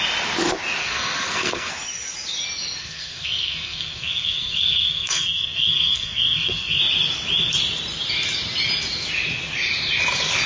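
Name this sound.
knife chopping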